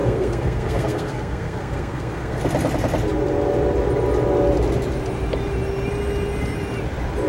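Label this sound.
train horn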